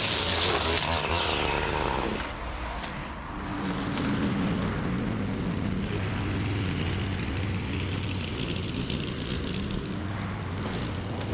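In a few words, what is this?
lawn mower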